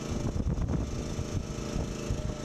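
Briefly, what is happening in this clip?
A towable boom lift's small engine runs steadily, powering the hydraulics as the lower boom is brought down, with an uneven low rumble over it.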